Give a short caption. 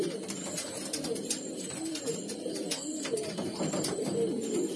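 A group of caged king pigeons cooing continuously, many low warbling coos overlapping one another.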